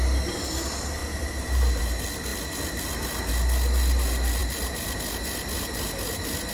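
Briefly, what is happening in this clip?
Handheld IPG LightWELD XR laser welder with wire feed running a weld bead on a stainless steel exhaust tube: a steady high whine over a hiss, with spatter from the weld pool.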